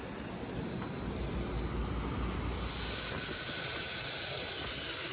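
Carrier rooftop air-conditioning unit running, a steady mechanical whoosh. About two and a half seconds in, a steady high whine joins and the noise grows louder. Low wind rumble on the microphone in the first half.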